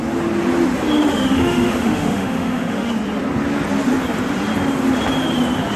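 A pack of Legends race cars driving past, powered by Yamaha motorcycle engines. Several engines run at once, making a steady drone at a few different pitches.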